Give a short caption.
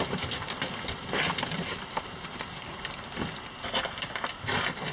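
Scrambling footsteps on loose rock and gravel, with small stones trickling and clattering down.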